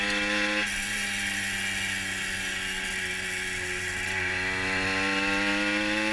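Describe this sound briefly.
Fantic TI moped's small two-stroke engine, heard from the saddle.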